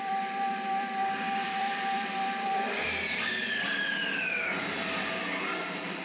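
Puppet-show stage soundtrack: a held note, then a steady hiss with falling whistle-like tones, twice.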